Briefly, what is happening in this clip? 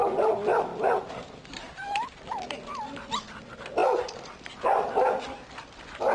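Dog barking repeatedly in short bouts.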